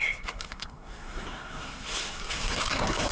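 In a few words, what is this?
brush rustling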